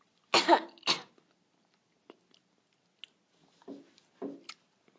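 A boy coughing, with two loud coughs about half a second in and two weaker coughs near the end, as he reacts to a mouthful of plain ketchup.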